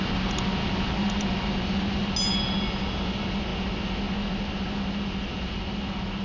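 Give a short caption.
Strong wind and rough surf rushing, slowly growing louder.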